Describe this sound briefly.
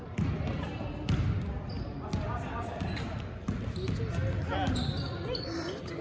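Basketball bouncing on a hardwood gym floor during play.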